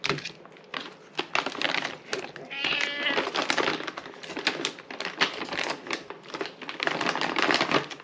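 Plastic food packaging crinkling and rustling in quick crackles as the contents of a spaghetti kit, a sauce pouch and a noodle tray, are pulled out of the bag. A cat gives a short meow about two and a half seconds in.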